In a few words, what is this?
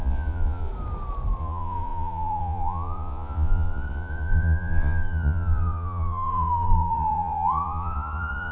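siren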